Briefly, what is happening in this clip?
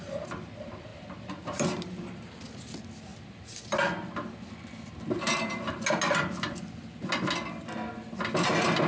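Heavy steel door of a Gardall depository safe being swung back and forth on its hinges, with repeated, irregular metal clanks and short scrapes.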